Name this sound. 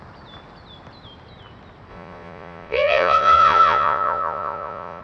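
animal call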